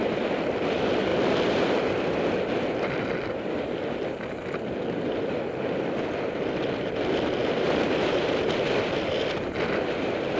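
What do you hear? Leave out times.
Steady rush of wind over a bike-mounted camera's microphone as a mountain bike rides fast down a dirt track, mixed with the rumble of its tyres on the loose gravel.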